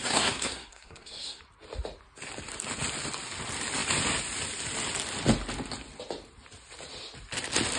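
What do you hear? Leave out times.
Packaging being handled and unwrapped: a white foam wrapping sheet and a clear plastic bag rustling and crinkling in irregular spurts, with a couple of short pauses.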